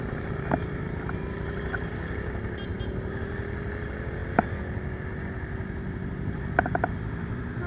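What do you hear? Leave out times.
A column of motorcycles riding past at low speed, their engines a steady low rumble with one engine note slowly rising in pitch.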